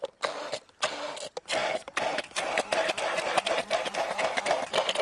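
Immersion (stick) blender running in a tall beaker, puréeing thick arugula pesto. It starts and stops a few times in the first second and a half, then runs steadily.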